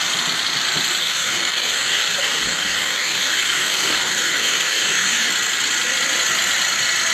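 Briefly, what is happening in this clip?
N-scale model train running on the layout track.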